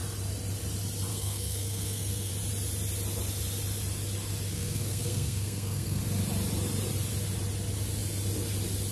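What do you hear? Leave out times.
Compressed-air gravity-feed paint spray gun hissing steadily as it sprays paint onto a car's body panels, with a steady low hum underneath.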